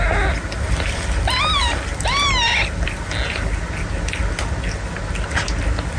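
A newborn Ragdoll kitten mewing twice, two short high cries that each rise and fall in pitch, about one and a half seconds in. Faint rustling and small clicks sound around them.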